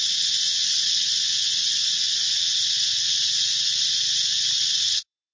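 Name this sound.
insects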